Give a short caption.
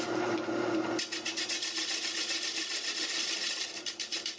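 A Jet 1440 wood lathe, set to 400 rpm, spins a glued-up mahogany ring bowl while a bowl gouge cuts its stepped outside.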